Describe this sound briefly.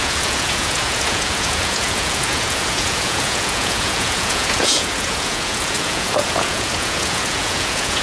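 Steady heavy rain in a film soundtrack, an even dense hiss.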